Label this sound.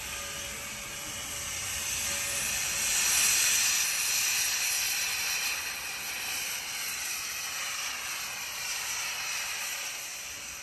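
steam locomotive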